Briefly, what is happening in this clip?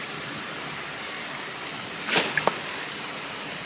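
Water splashing in short, sudden bursts as a small hooked mirror carp thrashes at the surface while it is played in to the bank. There are four bursts.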